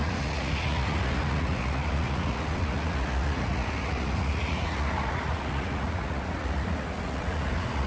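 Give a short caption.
Steady rushing outdoor noise with a low rumble of wind on the microphone.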